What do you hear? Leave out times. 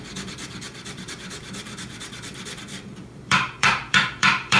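Fresh unpeeled ginger root being grated on a long stainless rasp grater: a quick, even run of light scraping strokes.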